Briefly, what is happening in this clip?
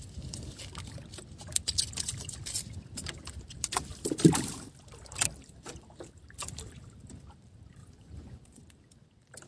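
Scattered knocks, clicks and rustles of hands working on a small wooden fishing boat as hooks are baited with small fish and line is tied to styrofoam floats.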